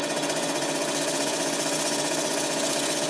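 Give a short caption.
Super 8 film projector running: a steady mechanical whirr with an even hum, unchanging throughout.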